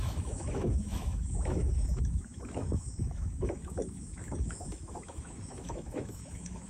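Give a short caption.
Small waves lapping and slapping irregularly against a bass boat's hull, over a low wind rumble on the microphone.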